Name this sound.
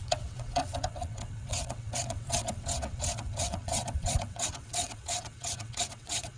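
ratchet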